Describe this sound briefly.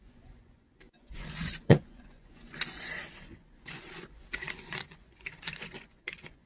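Small plastic princess dolls and their snap-on plastic dresses being handled and fitted.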